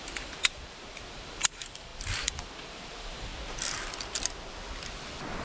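Via ferrata gear clinking: metal carabiners and lanyard hardware knocking and jingling as the climber sets off up the route. There are two sharp clicks about a half and one and a half seconds in, then bursts of jingling.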